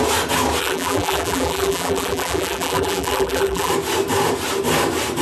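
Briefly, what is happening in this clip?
Handsaw cutting across a wooden beam: a few separate short strokes to start the cut, a short pause.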